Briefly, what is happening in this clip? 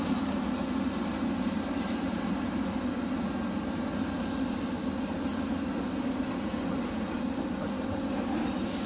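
Cars of a CPKC freight train rolling past.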